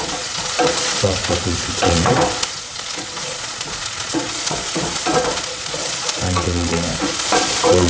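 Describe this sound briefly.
Sliced onions frying in hot oil with cumin seeds in a pan, sizzling steadily, with frequent short scrapes and clicks as they are stirred.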